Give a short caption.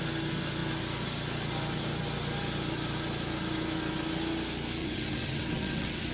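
Gas-engine bandsaw mill running at raised throttle while its blade rips a picket board off a pine cant, a steady engine drone.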